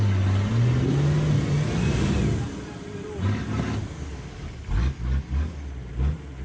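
Off-road 4x4 engine revving under load, its pitch climbing for a second or two and then falling away. It is followed near the end by a series of short throttle blips.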